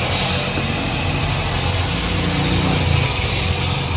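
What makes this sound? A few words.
vacuum cleaner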